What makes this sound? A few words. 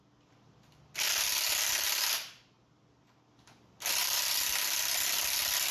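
impact wrench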